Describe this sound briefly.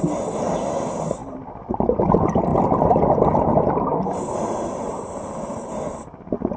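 A scuba diver breathing through a regulator underwater.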